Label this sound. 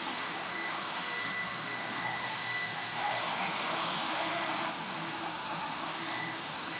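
vacuum cleaner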